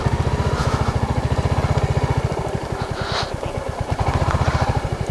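Motorcycle engine running at low road speed on a rough dirt track, with an even low pulsing exhaust beat. The beat slows and softens about two seconds in as the throttle eases, and a short hiss from the tyres or mud comes about three seconds in.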